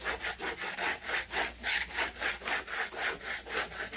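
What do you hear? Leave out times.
Plastic squeegee scraping back and forth over a paper-backed vinyl decal sheet on a wooden table, pressing the lettering down so it sticks.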